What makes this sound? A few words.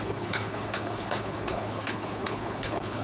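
clicking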